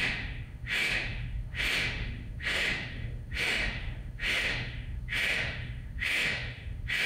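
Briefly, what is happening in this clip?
Kapalbhati breathing.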